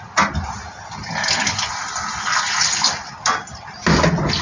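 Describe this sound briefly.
Kitchen work at a sink.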